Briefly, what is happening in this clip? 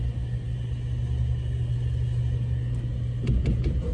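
A steady low hum.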